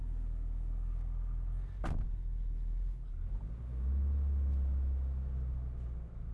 start engine
Starting engine of a
Mitsubishi Montero, model 97
start, engine, car